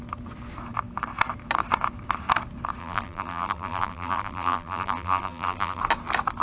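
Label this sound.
clicks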